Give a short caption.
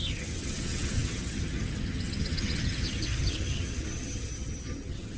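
Small songbirds singing.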